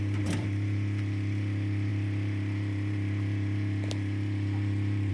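SolarMaax 10 marine watermaker running: a steady low hum from its pump. Two brief clicks come through, about half a second in and about four seconds in.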